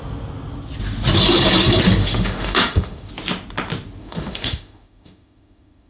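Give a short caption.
Shower curtain pulled open.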